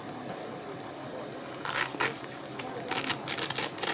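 Canvas vehicle awning and its straps being handled at the roof rail: a couple of short, sharp noises about two seconds in, then a quick run of them near the end.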